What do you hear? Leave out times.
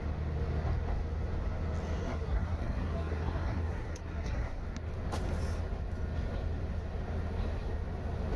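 Diesel railcar of the non-electrified Kanto Railway Ryugasaki Line running along the line, heard from inside at the front of the car: a steady low engine drone mixed with wheel and rail noise, with a few faint clicks.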